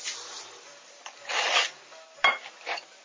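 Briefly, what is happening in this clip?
Wooden spatula scraping in an iron wok as fried flatbreads are lifted out, with a few sharp clicks of the spatula and cake against the plate. The scraping comes in uneven strokes.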